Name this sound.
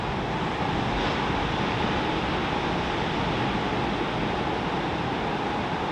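ocean surf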